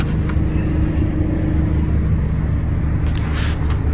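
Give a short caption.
Ford Transit Connect van's engine idling steadily, a low even hum heard from inside the cab, with a few light clicks.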